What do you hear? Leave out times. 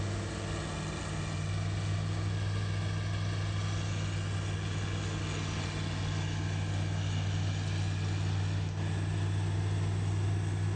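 Claas Crop Tiger 30 tracked combine harvester running at working speed.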